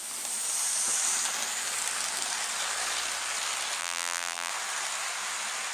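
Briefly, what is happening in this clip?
00 gauge model train running along the layout's track.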